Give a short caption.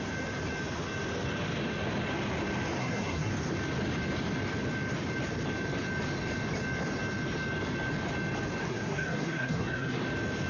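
Loaded flatcars of a freight train rolling past close by: a steady rumble and clatter of steel wheels on the rails, with a steady high-pitched tone over it.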